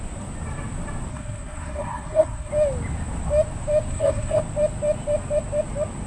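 White-eared brown dove cooing: three slower low notes about one and a half seconds in, the third falling, then a quick, even run of about ten short coos, roughly three a second.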